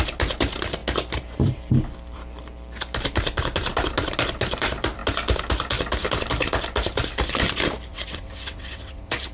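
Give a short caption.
A tarot deck being shuffled by hand.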